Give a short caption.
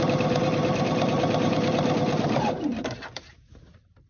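Electric sewing machine stitching a seam. The motor whine rises in pitch as it speeds up.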